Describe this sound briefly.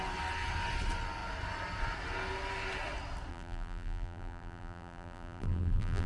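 Jeep engine idling steadily.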